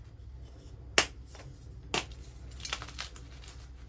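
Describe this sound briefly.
Hands crushing and crumbling blocks of dyed gym chalk: a steady gritty crunching, with a few sharp snaps as pieces break.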